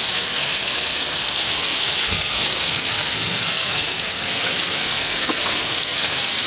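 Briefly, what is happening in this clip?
Heavy monsoon downpour: a loud, steady hiss of rain.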